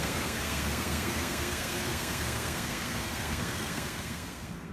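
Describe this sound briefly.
Water falling down a wall fountain.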